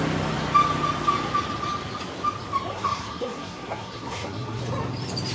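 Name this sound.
water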